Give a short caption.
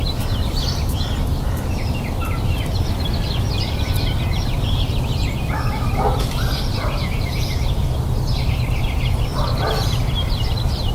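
Outdoor ambience of birds: many short high chirps and twitters throughout, with a few lower calls late on, over a steady low rumble.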